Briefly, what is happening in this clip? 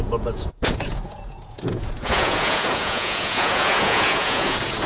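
A car crash heard from inside the car.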